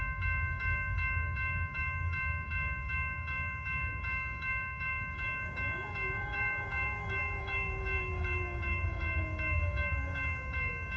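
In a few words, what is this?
crossing bell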